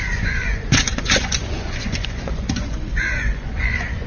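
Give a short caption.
Crows cawing several times.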